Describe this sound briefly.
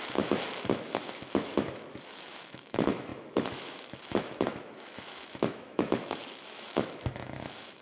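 Fireworks going off.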